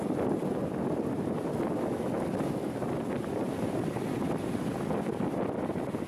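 Steady wind buffeting the microphone on a boat under way, over the rush of choppy harbour water.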